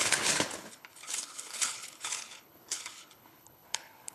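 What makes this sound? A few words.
crisp bag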